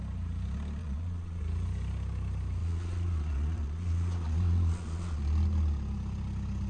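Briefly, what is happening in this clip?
Carbureted four-cylinder engine of a 1985 Nissan 720 pickup with a Weber 38/38 carburettor, running steadily.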